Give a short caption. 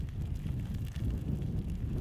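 Gusty wind buffeting the microphone: a loud, uneven low rumble that swells and dips.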